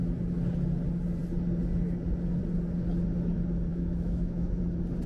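Electric streetcar running, heard from on board: a steady low hum over a constant rumble.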